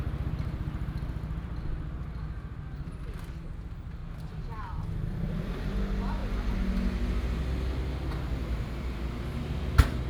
Dazhi St., Shigang Dist., Taichung City - Old community night
Old community night, traffic sound, The store is closed for rest, Binaural recordings, Sony PCM D100+ Soundman OKM II
Shigang District, Taichung City, Taiwan, 1 November